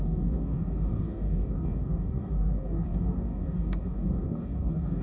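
Cabin noise of an Airbus A320-214 taxiing, heard from inside the cabin: a steady low rumble from its CFM56 engines at taxi power and the wheels rolling over the taxiway.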